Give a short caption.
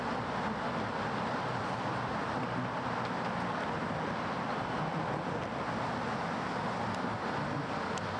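Steady noise of road traffic with a low engine hum passing through at times.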